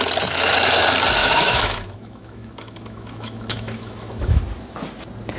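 Dry short pasta poured from a glass bowl into the Thermomix's steel bowl of hot tomato-and-tuna liquid: a loud, steady rush for about two seconds that stops sharply. A few faint knocks and a soft thump follow.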